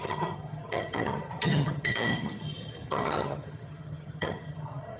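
Half a dozen or so sharp metallic knocks and clatters of an aluminium pressure cooker on a gas stove's burner, some ringing briefly, the loudest a little under two seconds in, as the stove is being lit.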